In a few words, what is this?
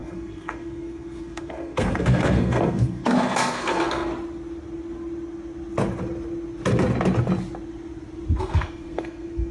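cardboard box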